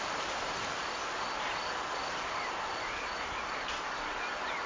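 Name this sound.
bird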